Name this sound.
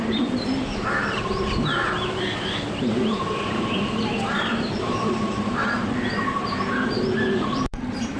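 bird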